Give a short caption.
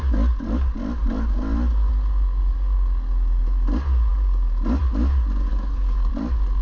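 Dirt bike engine revving up and down as it is ridden hard along a muddy trail, with frequent clattering knocks as the bike bangs through ruts.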